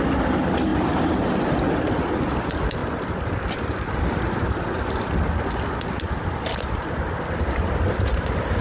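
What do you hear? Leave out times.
Riding a bicycle: wind buffeting the microphone and tyres rolling over rough, cracked asphalt.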